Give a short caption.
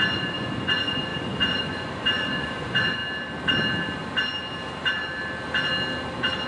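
Siemens Charger diesel locomotive pulling away with a train.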